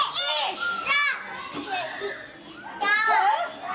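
Young children speaking in high voices, in short separate utterances with brief pauses between them.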